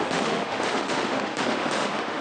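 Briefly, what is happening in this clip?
Fireworks display: many aerial shells bursting in quick succession, a dense, unbroken run of bangs and crackling.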